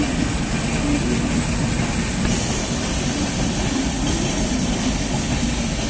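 Indian Railways LHB passenger coaches running along the track: a steady rumble and rush of wheels on rail.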